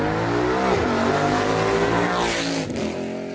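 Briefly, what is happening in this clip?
2018+ Ford Mustang GT's 5.0-litre V8 through an ARMYTRIX valved exhaust, run hard: the revs climb steeply and drop away several times, and the car comes past with the engine note swelling and falling off.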